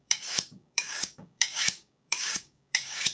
Sound effects > Objects / House appliances
Sharpening a knife with a musat. Recorded in a real kitchen on Tascam Portacapture X8. Please write in the comments where you plan to use this sound. I think this sample deserves five stars in the rating ;-)